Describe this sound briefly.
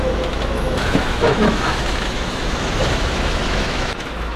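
Steady hiss of steam rising from a large steamer pot of sundae (Korean blood sausage), over a constant low rumble of street noise.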